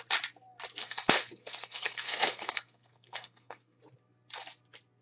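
Foil wrapper of a Prizm baseball card pack crinkling and tearing as it is ripped open and the cards are pulled out. Dense crinkling runs for about three seconds, with a sharp snap about a second in, then a few scattered crinkles.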